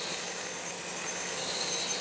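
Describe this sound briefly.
Reid surface grinder running: the spindle and table drive hum steadily while a 46H coarse-grain wheel grinds a metal plate on a light finish cut.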